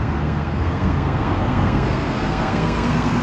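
Steady city road traffic with a low engine rumble from passing vehicles, buses among them.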